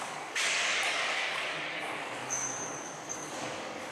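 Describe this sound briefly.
Table tennis rallies: the celluloid/plastic ball clicking off rubber paddles and bouncing on the table in quick back-and-forth runs of sharp ticks, broken by pauses between points.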